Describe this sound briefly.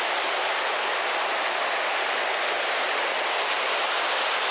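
Waterfall splashing down rocks: a steady, loud rush of falling water.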